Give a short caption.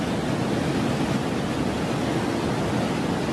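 Steady rushing of a waterfall, an even, unbroken wash of water noise.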